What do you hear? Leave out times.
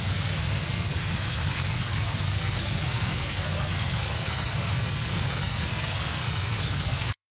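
Steady, even hiss of water, like rain or a rushing stream.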